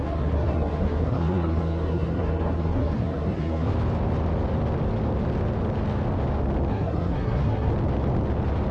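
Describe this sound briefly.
Senior Telemaster RC plane's engine running, heard from a camera mounted on the plane under heavy wind rush on the microphone.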